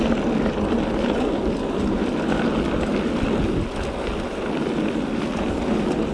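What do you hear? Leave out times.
Steady wind rush buffeting an action camera's microphone as a mountain bike rides fast downhill on a dirt and gravel trail, mixed with the rumble and rattle of the tyres and bike over the rough surface.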